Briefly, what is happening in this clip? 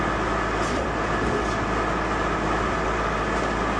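Truck-mounted core drilling rig running: a steady, loud mechanical drone with a constant high whine over a low hum, unchanging throughout.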